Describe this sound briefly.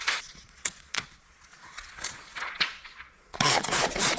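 A hand trigger spray bottle pumped in quick repeated squirts, wetting a piece of paint protection film with water before it goes on the Jeep.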